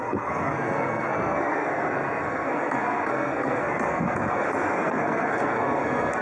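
JR Freight EF200 electric locomotive with its container train standing at a station platform: a steady rushing noise, joined about two and a half seconds in by a run of sharp clicks, about three a second.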